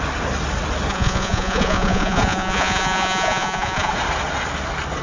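Scrap-handling machine with a grapple running steadily while it lifts and drops loose scrap metal, the engine rumble under the rattle and crash of the metal, which grows louder about three seconds in.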